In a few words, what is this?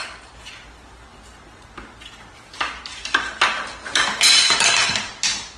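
clatter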